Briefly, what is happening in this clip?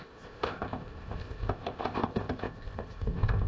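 Clicks, knocks and rattles of a car's tail-light wiring harness and its rubber grommet being pushed and pulled through a hole in the rear body panel.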